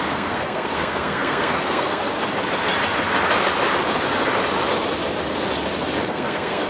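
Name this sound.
freight train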